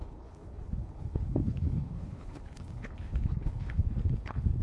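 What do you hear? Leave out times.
Footsteps on a gravel path and grass, with irregular clicks of stones underfoot over a steady low rumble.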